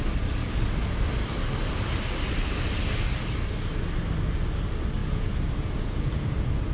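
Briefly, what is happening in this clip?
Steady city traffic on a rain-wet street: a low rumble with a constant wet hiss.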